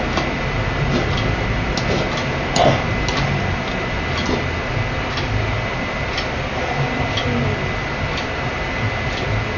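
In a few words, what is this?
room tone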